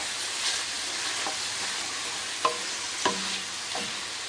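Chicken, vegetables and noodles sizzling in oil in a frying pan as they are stirred, a steady hiss with a couple of light taps of the utensil against the pan about two and a half seconds in.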